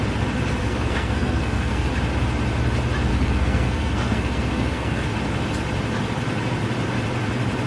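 Steady low mechanical hum, like a running appliance or motor, with a few faint light ticks over it.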